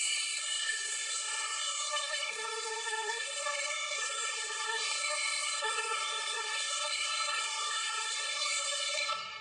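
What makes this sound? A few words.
siren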